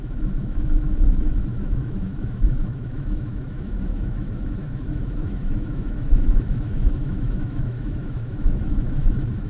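Low, uneven background rumble with a faint steady high tone above it.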